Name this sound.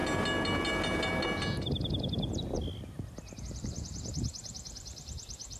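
locomotive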